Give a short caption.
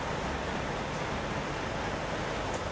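Steady, loud din of idling diesel semi-truck engines.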